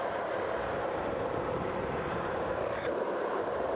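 Skateboard wheels rolling steadily over an asphalt path, an even rolling noise with no breaks.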